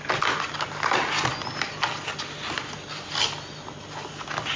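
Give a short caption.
A blade scratching and ticking as it cuts round a butterfly in a sheet of printed paper, with the paper rustling as it is handled. Faint.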